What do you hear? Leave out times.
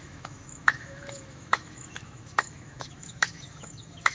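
Steady ticking.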